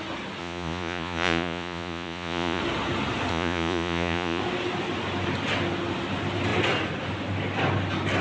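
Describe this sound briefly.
Diesel dump truck and excavator running inside a rock tunnel, a loud steady engine drone.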